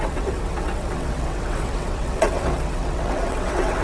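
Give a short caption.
A few faint clicks of a plastic N-scale passenger car being set down on a rerailer ramp and onto the rails.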